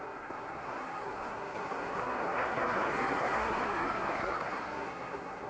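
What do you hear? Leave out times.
Sea waves on a beach.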